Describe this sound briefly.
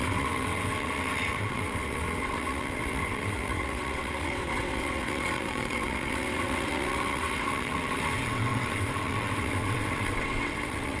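Sport quad ATV engine being ridden hard on a dirt track.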